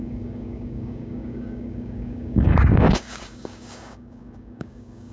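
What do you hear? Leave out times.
Steady low mechanical hum.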